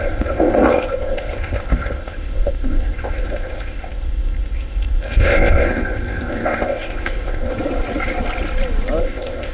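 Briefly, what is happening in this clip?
People jumping into a swimming pool one after another, heard from a camera underwater.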